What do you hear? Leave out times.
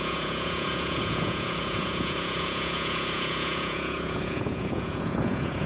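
Motorcycle riding along a road at speed, its engine running under heavy, steady wind rush on the microphone.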